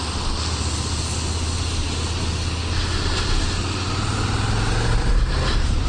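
Suzuki SFV650 Gladius V-twin engine running steadily under way, heard through a helmet microphone, with wind and tyre hiss from the wet road; the engine gets louder after about five seconds.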